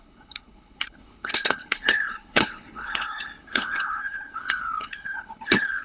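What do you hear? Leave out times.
A screwdriver prying and cracking open the plastic cap seal of an engine oil bottle: a series of sharp, irregular clicks and cracks.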